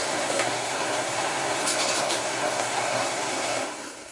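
Electric log splitter's motor and hydraulic pump running with a steady hum while the ram drives through a log. The hum winds down about four seconds in, followed by a couple of light knocks.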